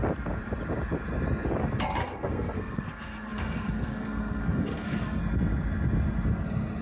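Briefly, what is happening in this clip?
Wind buffeting the microphone as a heavy low rumble, over a steady low hum.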